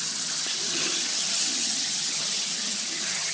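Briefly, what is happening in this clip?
Water running steadily in a bathroom, a constant hiss.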